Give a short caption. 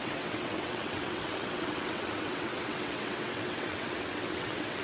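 Heavy rain and a torrent of brown floodwater rushing down a street, a loud, steady noise of water.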